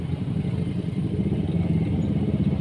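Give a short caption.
Motorcycle engine running steadily while riding along a busy street, with other traffic and voices in the background.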